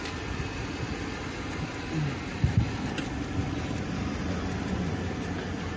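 A Jeep's 5.7-litre Hemi V8 idling steadily under an open hood, with a brief thump a little past two and a half seconds in.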